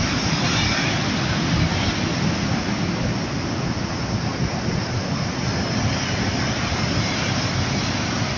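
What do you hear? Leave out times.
Sea surf breaking on rocks.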